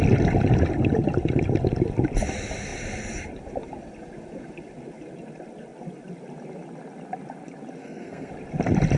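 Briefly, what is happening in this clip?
Underwater scuba breathing through a regulator: three long bursts of bubbling exhalation, each joined by a short hiss of inhalation, with quieter pauses between breaths.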